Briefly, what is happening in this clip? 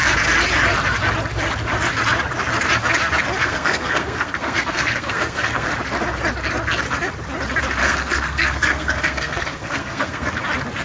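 A large flock of mallards and white domestic ducks quacking over one another without a break as they crowd round to be fed.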